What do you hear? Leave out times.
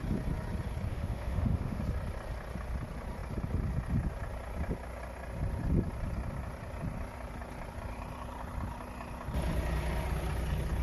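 Volvo FH 540 truck's 13-litre straight-six diesel idling steadily.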